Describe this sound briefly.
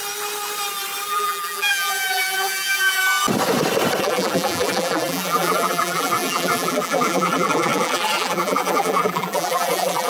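An angle grinder with a sanding disc whines against pine, its pitch stepping slightly.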